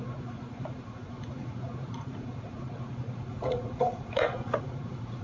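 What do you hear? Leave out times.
Hands handling an electric guitar's loaded pickguard and its wiring, making faint scattered clicks.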